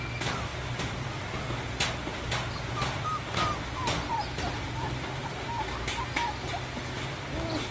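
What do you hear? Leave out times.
Several puppies eating together.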